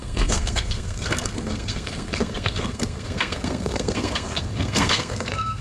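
Steel engine hoist rolled on its casters across plywood sheeting, with scattered clicks, knocks and rattles from the frame.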